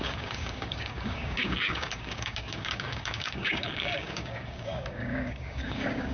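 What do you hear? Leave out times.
Olde English Bulldogge puppies playing: a string of sharp clicks and knocks from their scuffling.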